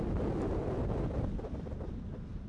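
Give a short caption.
Wind buffeting the microphone.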